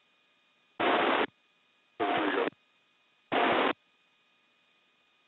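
Steady radio hiss with faint steady whistling tones, broken three times by short half-second bursts of unintelligible radio transmission.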